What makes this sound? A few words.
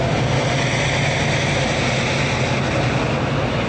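rain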